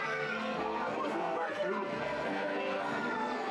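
Indistinct chatter of several people's voices talking over one another.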